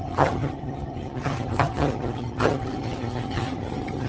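A flat mop poked under a refrigerator, scraping across the wooden floor and knocking about four times, over a steady hum.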